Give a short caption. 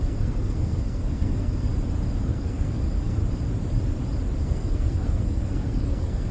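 Steady low rush of water pouring through and below a spillway.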